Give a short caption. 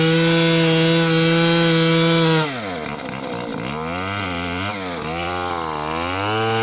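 Stihl 070 (MS720) two-stroke chainsaw cutting into the base of a large tree trunk at full throttle.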